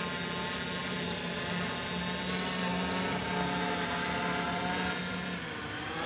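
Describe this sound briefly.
F450 quadcopter's motors and propellers whirring steadily in flight.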